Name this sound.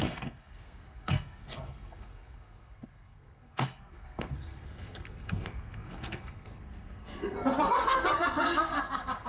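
plastic cups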